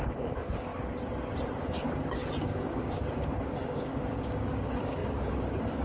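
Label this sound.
background hum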